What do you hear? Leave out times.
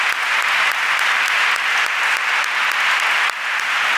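Audience applauding.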